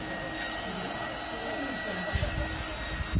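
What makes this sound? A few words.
wind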